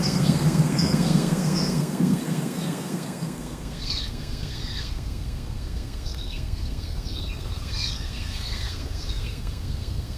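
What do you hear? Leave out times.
Birds chirping with short calls here and there.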